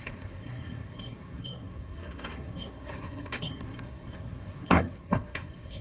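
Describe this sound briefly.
Metal clinks and knocks as a Kubota V3300 diesel cylinder head is set down onto the engine block and its parts are handled: a scattered run of light clicks with a few louder clanks.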